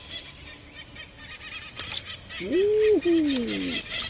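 A goose honking about halfway through: one arching call and then a falling one. Dense, rapid high chirping runs underneath from then on, and a sharp click comes just before the honks.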